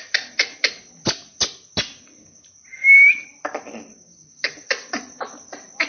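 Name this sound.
parrot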